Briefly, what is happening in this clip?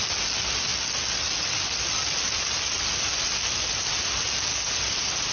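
Steady rain falling on stone paving and a tiled roof, an even hiss with no letup.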